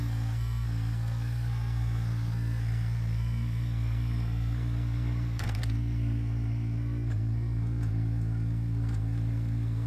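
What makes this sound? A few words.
motorcycle engine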